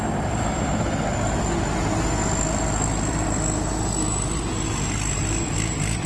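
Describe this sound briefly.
Diesel engine of a tracked rice combine harvester running steadily as the machine drives, with a thin high whine that wavers slightly in pitch over the engine's drone.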